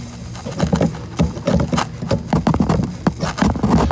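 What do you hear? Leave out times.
Soldering iron and alloy wire working on a surface-mount chip's leads while desoldering it with low-melting SMD removal alloy: irregular small clicks, taps and scrapes.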